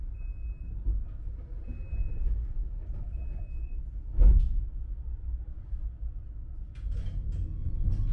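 Inside a tram standing at a stop: three short high warning beeps about a second and a half apart, then a loud thud about four and a half seconds in as the sliding doors shut, over the tram's low steady rumble. A few lighter clicks follow near the end.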